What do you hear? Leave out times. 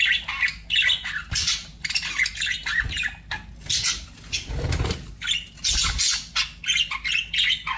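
Pet budgerigars chattering in a fast, continuous run of small chirps and clicks.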